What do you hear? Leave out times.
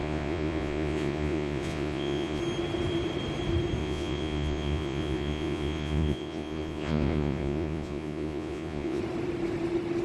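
81-725.1 'Baltiets' metro train at a platform.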